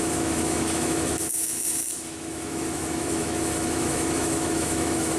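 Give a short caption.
TIG welding arc buzzing steadily as silicon bronze filler is laid onto a small part.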